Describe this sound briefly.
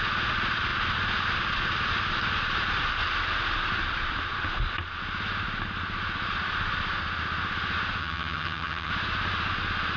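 Royal Enfield 500cc single-cylinder motorcycle engine running at a steady cruise, its low beat heard from the rider's seat under a steady hiss of wind and road noise.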